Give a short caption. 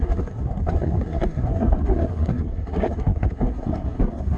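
Mountain bike riding fast down a rocky, gravelly trail: tyres crunching over stones and the bike rattling with constant small knocks, under steady wind buffeting the action-camera microphone.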